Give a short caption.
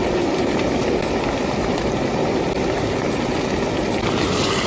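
Napa cabbage and cured pork sizzling in a hot wok as they are stir-fried.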